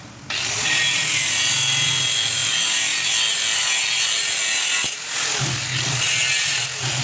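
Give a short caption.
Handheld angle grinder with a diamond disc cutting marble floor tiles.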